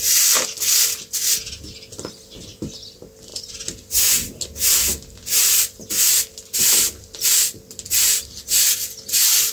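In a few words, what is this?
broom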